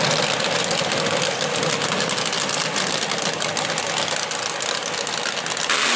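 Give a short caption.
Top Alcohol dragster engines idling with a rough, crackling lope.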